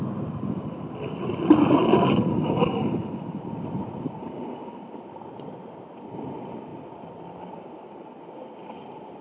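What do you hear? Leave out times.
Water gurgling and splashing as a plastic gravity-trap gold concentrator is flushed out in a stream.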